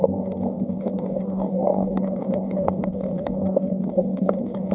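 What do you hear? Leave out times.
Underwater ambience on a shallow coral reef: a steady low hum under a wash of noise, with sharp clicks scattered throughout.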